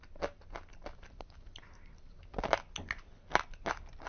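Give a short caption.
Roasted almonds and dried corn kernels being crunched and chewed in the mouth: many hard, sharp crunches one after another.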